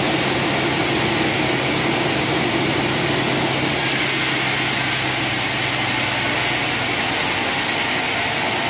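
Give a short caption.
Sawmill log band saw running and ripping lengthwise through a large log on the carriage: a loud, steady mix of motor hum and cutting noise.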